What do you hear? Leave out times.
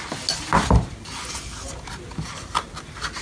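Desk handling sounds: a faint scratch of a marker drawn along a plastic ruler on paper.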